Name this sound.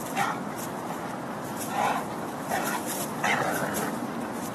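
dog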